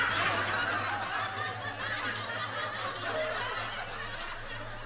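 Laughter from many people, starting suddenly and loudest at first, then easing off gradually.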